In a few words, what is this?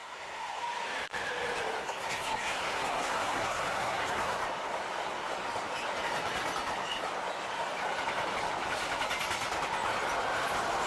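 freight train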